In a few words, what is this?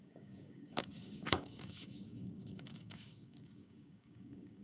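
handling noise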